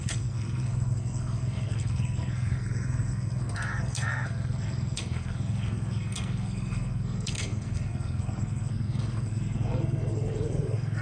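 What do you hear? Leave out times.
A few short bird calls, some in pairs, over a steady low hum.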